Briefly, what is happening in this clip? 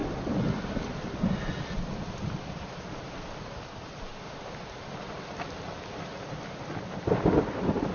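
Thunderstorm: thunder rumbling over a steady hiss of rain.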